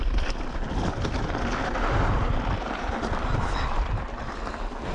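Mountain bike rolling fast down a loose rocky trail: knobby tyres crunching over gravel and stones, with scattered clicks and rattles from the bike, over a low rumble of wind on the camera microphone.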